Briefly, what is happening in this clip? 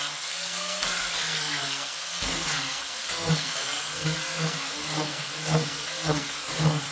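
Electric angle grinder fitted with a sanding pad, running against wooden floorboards: a steady motor whine whose pitch wavers up and down as the pad is worked across the boards, over a scrubbing hiss, with a few sharp knocks.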